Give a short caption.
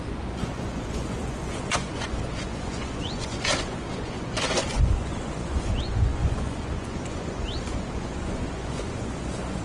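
Near-quiet outdoor background with a few scattered sharp clicks.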